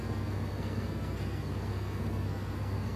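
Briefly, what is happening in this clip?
Diesel engine of a DB Class 642 Desiro diesel multiple unit running steadily, a low, even drone.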